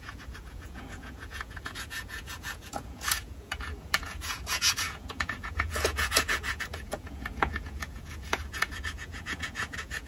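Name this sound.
scraper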